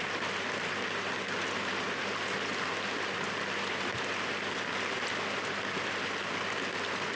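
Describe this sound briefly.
Heavy rain falling steadily: a dense, even hiss.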